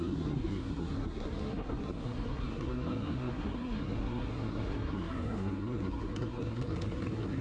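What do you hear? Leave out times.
Yamaha Fazer 600's inline-four engine heard from the rider's seat.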